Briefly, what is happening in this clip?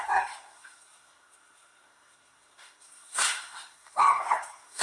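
A bullwhip cracking sharply about half a dozen times at glitter-filled balloons, some of the cracks popping a balloon. A dog barks in short bouts between the cracks.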